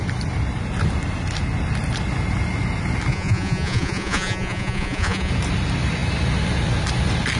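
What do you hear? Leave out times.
Steady low engine rumble running throughout, with a few faint clicks.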